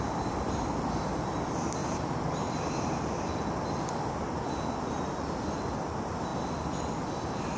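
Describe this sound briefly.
Steady outdoor background noise, with a few faint, high-pitched chirps now and then.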